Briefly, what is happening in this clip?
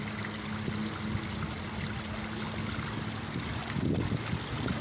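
Small stream of water trickling over rocks in a stone-lined channel.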